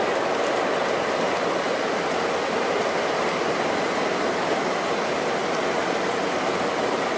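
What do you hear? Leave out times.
Surf breaking and washing over the shallows, with a steady engine hum beneath it.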